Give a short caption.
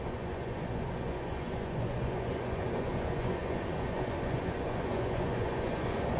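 Indian express train's coach running at speed, heard from its open doorway: a steady rumble and rush of wheels on the rails.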